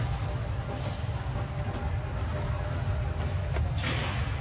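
A steady, high, thin insect drone over a constant low rumble, with a short falling squeak about four seconds in.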